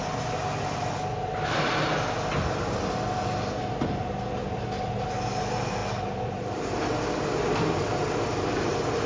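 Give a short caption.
A steady mechanical hum under a rushing noise that comes and goes.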